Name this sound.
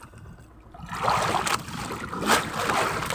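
water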